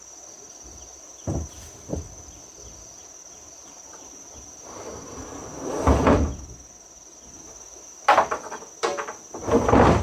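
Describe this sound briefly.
Insects chirring steadily at a high pitch, with scattered knocks and clatters of objects being handled.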